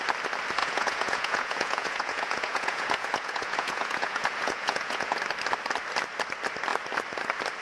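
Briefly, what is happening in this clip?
Concert-hall audience applauding steadily: the clatter of many hands clapping.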